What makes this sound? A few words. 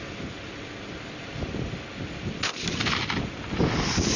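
shotgun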